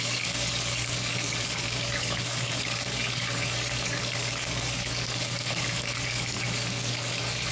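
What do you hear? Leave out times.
Battered shrimp deep-frying in hot oil, a steady sizzle full of fine crackling.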